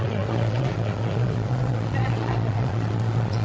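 Teppanyaki restaurant ambience: a steady low hum under the murmur of diners' talk, with a few light taps of the chef's metal spatula and fork on the steel griddle.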